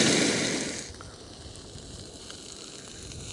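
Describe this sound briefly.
Steak sizzling in a frying pan over a small canister gas stove, faint and crackly.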